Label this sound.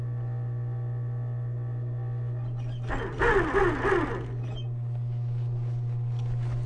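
sewing machine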